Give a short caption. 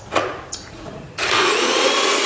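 Electric mixer grinder grinding cashew nuts with a little water into a paste. A knock comes first.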